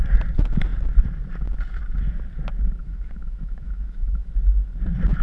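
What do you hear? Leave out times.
Snowboard hissing and scraping over snow at speed through trees, with wind buffeting the camera's microphone as a constant low rumble.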